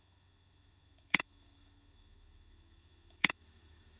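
Two sharp single clicks of a computer mouse, about two seconds apart, over faint room tone.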